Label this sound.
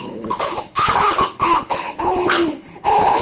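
baby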